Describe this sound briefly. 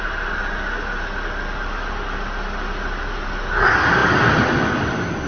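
Scania R560's 560 bhp turbo V8 diesel idling.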